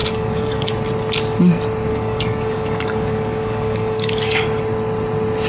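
Soft wet chewing and lip smacks of a person eating fried instant noodles by hand, a few scattered clicks and smacks, over a steady electrical hum.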